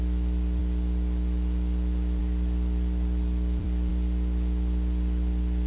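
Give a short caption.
Steady electrical hum with several overtones, unchanging throughout.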